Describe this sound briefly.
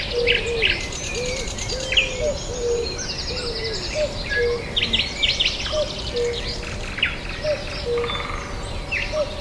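Birdsong from several birds.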